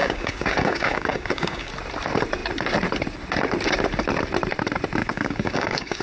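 Thin new ice cracking and clinking in rapid, irregular clicks as skaters and their ice-testing poles work over broken ice plates at the edge of open water.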